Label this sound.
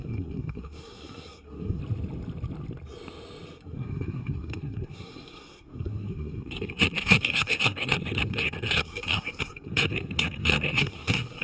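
hull scraper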